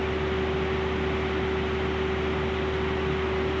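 Palm oil mill machinery running steadily: the cracked-mixture bucket elevator for nuts and shells and its conveyor, with a constant hum over an even mechanical rush.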